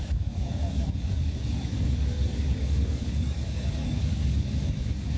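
Wind buffeting the microphone: a loud, uneven low rumble.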